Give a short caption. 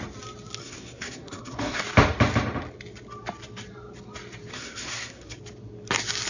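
Dry breadcrumbs rustling and scraping as a chicken breast is pressed and turned in them by hand to coat it, in several separate gritty bursts.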